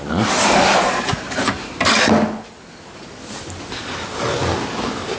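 Cardboard box being opened by hand: the lid rubs and scrapes as it comes off, with a louder scrape about two seconds in, then fainter rustling of the cardboard packing.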